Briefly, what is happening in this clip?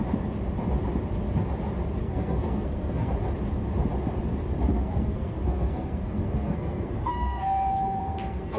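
Steady low rumble of a moving passenger train heard from inside the carriage.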